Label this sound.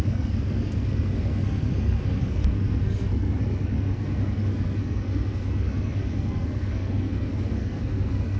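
rumble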